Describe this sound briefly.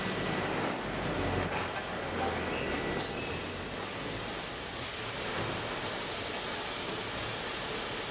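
Automatic bag palletiser and conveyors running: a steady machine noise with a constant hiss and a low hum, broken now and then by short, sharp high clicks.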